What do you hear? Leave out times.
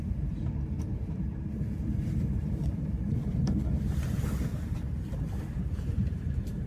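Steady low rumble of an express passenger train running at speed, heard from inside the carriage, with scattered clicks from the wheels on the track.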